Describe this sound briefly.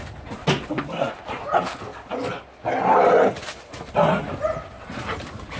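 Two dogs playing rough, barking in short bursts about half a dozen times.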